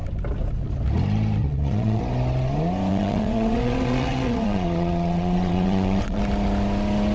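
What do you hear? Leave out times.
An off-road 4x4's engine heard from inside the cabin while driving a grassy track.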